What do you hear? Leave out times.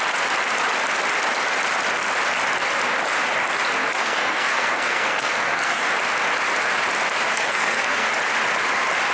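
Large crowd applauding, a dense, steady clatter of many hands clapping.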